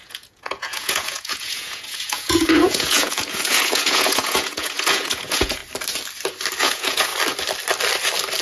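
Plastic packaging crinkling and tearing as a bubble mailer and the clear plastic bag inside it are pulled open by hand, with one sharper knock about two and a half seconds in.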